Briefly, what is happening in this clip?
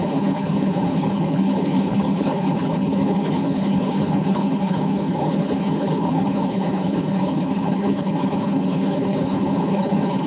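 A loud, steady mechanical drone with a constant hum that does not change.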